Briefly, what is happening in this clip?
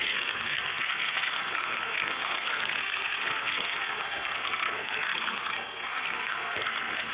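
Wood lathe running with sandpaper held against the spinning wooden workpiece.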